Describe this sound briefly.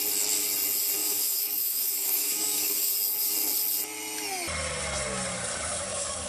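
Wood lathe spinning up.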